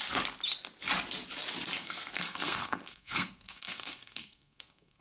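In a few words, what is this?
slime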